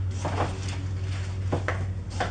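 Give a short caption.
A large cardboard box and a plastic-wrapped part being handled: several short knocks and crinkles, over a steady low hum.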